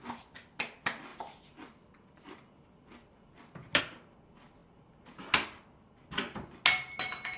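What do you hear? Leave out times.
Foley of handling at a kitchen sink cupboard: an irregular run of knocks, clunks and small rattles as things are moved about.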